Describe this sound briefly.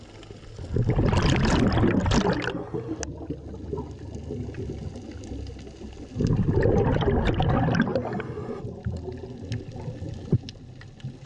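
Scuba regulator breathing heard underwater.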